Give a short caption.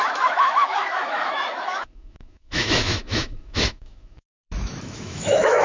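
Short yapping barks in quick runs, starting and stopping abruptly several times.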